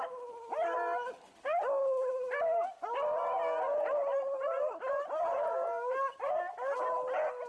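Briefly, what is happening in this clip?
A pack of beagles baying as they run a rabbit, several drawn-out howls overlapping almost without a break.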